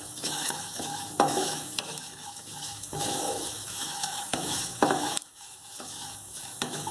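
Whole spices (coriander seeds, fennel, fenugreek and dried red chillies) sizzling in a little ghee and oil in a nonstick kadai as they are dry-roasted, with a spatula stirring and scraping them and light clicks against the pan. The sizzle drops for a moment about five seconds in.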